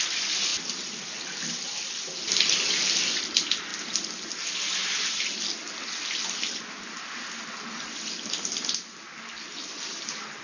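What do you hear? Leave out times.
Handheld shower head spraying water into a bathtub and over a lizard, a steady hiss that drops away briefly a few times.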